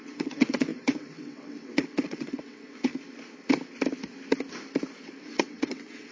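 Computer keyboard being typed on, a quick irregular run of key clicks that stops about five and a half seconds in.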